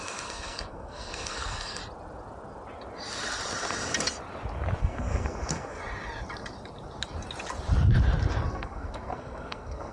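Spinning reel cranked in three short whirring spurts as line is wound in, then a single low thump about seven and a half seconds in.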